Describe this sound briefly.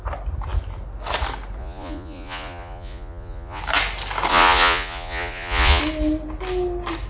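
Small plastic toy pieces and a plastic toy case clicking and clattering as they are handled and set down on a table.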